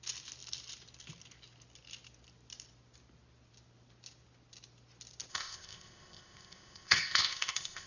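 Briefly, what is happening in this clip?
Clear slime with bear-shaped beads being pressed, lifted and stretched by hand in a plastic tub, giving irregular sticky crackles and pops.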